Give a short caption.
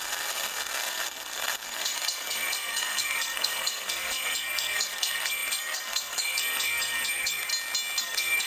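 Steady rain falling on a wet road.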